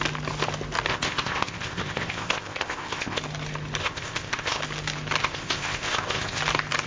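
A sheet of paper being folded and creased by hand for origami: irregular crinkling and rustling as the paper is pressed and bent.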